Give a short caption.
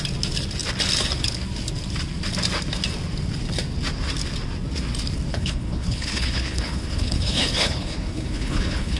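Dry, gritty sand-cement crushed and crumbled by hand in a steel pot: continuous crunching and crackling as the lumps break, with grit and sand falling back into the pot.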